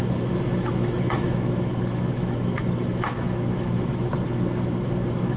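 A handful of short, sharp clicks from metal fish-bone tweezers as pin bones are pulled from a raw sea bream fillet, over a steady low hum.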